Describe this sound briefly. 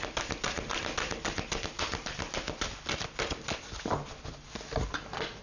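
Angel oracle cards being shuffled by hand.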